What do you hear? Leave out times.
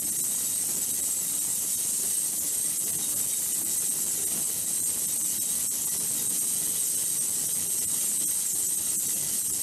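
Ultrasonic cleaning tank running with its water agitated.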